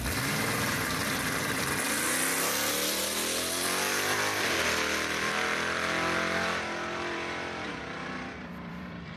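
Foxbody Mustang's naturally aspirated 385 cubic-inch small-block Chevrolet V8 launching off the line and accelerating hard down the drag strip. The engine pitch climbs, drops and climbs again about four and a half seconds in as it pulls away, then cuts off abruptly near the end.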